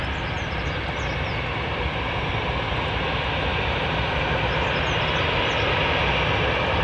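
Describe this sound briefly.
Jet airliner engines, a steady rushing whine that grows gradually louder as the aircraft draws nearer.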